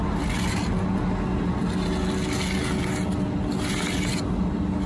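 Pencil scribing a level line along a spirit level on brickwork and mortar: a few separate scraping strokes, with a steady low engine hum underneath.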